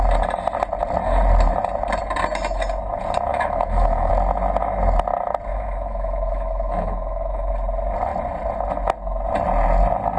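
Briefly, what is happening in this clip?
Polaris RZR 1000 side-by-side's engine running steadily at low speed as it crawls along a creek bed. Scattered knocks come through as the tyres go over rocks.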